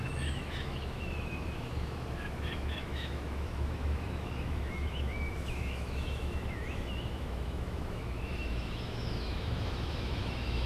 Cl., Bogotá, Colombia - Covid sunrise
Sunrise, May 26th 2020, during the COVID-19 quarantine. Lockdown had been eased, that is why your can hear cars passing by. But the bird songs are clear, and stronger than pre-quaratine times.
26 May, 04:47